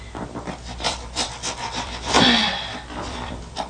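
Cardboard box and packaging rustling and scraping in a run of short strokes as items are dug out of a shipping box, loudest a little past halfway.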